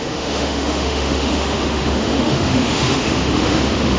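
Sea waves washing against the rocks below, a steady rush of surf, with some wind on the microphone.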